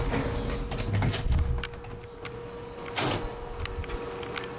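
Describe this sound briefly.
A door being opened and walked through.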